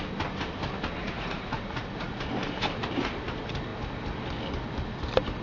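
Typing on a computer keyboard: a run of quick, irregular key clicks, several a second, over a steady low hiss.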